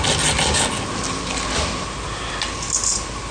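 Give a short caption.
Chef's knife sawing back and forth through raw chicken drumsticks on a wooden cutting board, in several runs of quick strokes with the blade rasping on the board.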